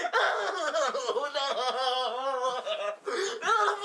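Loud, high-pitched laughing.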